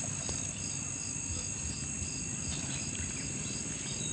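Insects, crickets by their sound, singing steadily: a continuous high-pitched trill with a regular chirp repeating about two to three times a second.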